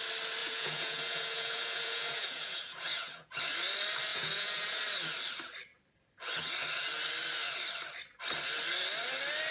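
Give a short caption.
Tamiya Bruiser RC truck's electric motor and three-speed gearbox whining under throttle.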